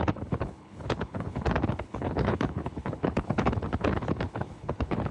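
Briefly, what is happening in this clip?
Wind buffeting the microphone on a moving train, with the train's steady running rumble underneath.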